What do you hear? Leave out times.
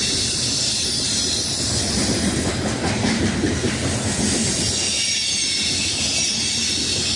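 Freight train coal cars rolling past close by: a loud, steady rumble and clatter of steel wheels on rail, with high-pitched, wavering squealing from the wheels over it.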